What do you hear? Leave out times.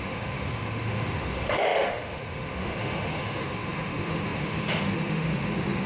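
Hand-tool work on a van's front tie rod end.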